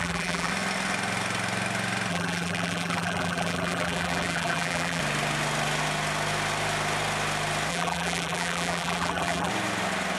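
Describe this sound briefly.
Small single-cylinder engine running on a test stand, driving a MAX-TORQUE torque converter belt drive.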